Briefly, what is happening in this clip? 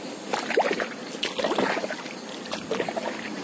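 Footsteps and rustling as someone walks through wet grass and leafy plants: irregular swishes and soft crackles, with a few sharper clicks.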